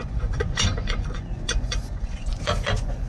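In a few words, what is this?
tensioner pulley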